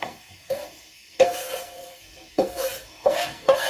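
Kitchen utensil knocking against dishware about five times as cooked vegetables are mixed into cooked vermicelli, each knock ringing briefly.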